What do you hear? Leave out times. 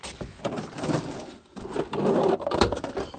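Objects being handled and moved about in a cramped attic: irregular knocks, clatters, scraping and rustling.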